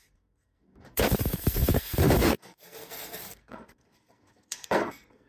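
MIG welder arc crackling in short bursts while welding a plug patch into the old fuel filler hole in the truck's cab sheet metal: one burst of about a second and a half starting about a second in, a fainter rough stretch after it, and another short burst near the end.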